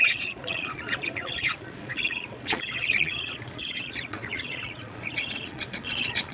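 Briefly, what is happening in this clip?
Budgerigars chirping.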